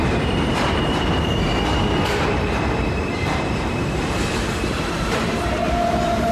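R160A-1 subway train pulling into the station and slowing to a stop. Its wheels click over rail joints several times in the first couple of seconds, under a steady high wheel squeal, and the noise eases as it stops.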